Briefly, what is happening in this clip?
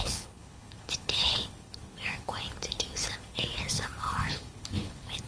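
A person whispering close to the microphone in short breathy phrases, with a few small clicks between them.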